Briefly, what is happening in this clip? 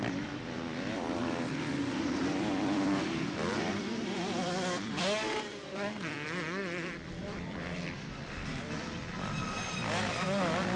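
Several motocross dirt bikes' engines revving hard as they ride past, their pitch rising and falling over and over with the throttle and gear changes.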